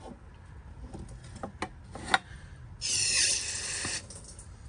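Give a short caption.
Aerosol brake cleaner hissing in several bursts as it is sprayed through the fuel-line quick-connect fittings into the fuel tank, flushing the lines.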